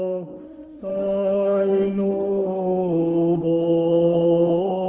Dobrinj, island Krk, Croatia, liturgical singing - voices from vicinity
sung by the town's choir, recorded in the church before the mass